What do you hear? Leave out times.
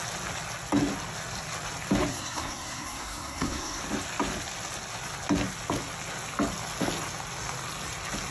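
Green peppers and cherry tomatoes sizzling steadily in a frying pan.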